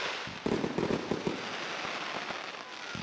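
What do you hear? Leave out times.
Aerial fireworks display: a rapid run of shell bursts and launch bangs over a continuous dense crackle.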